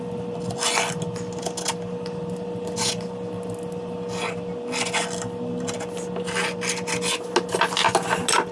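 Pen scratching on a wooden scabbard blank as it traces along a sword blade, with hands and the steel blade shifting and rubbing on the wood. Short scratchy strokes, coming in a quick run near the end.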